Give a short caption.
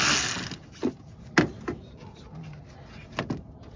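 Cordless power tool spinning a socket to back out a radiator-support bolt.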